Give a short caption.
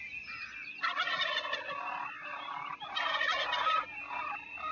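Turkey gobbling.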